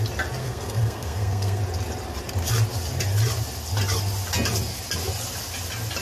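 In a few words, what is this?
frying eggs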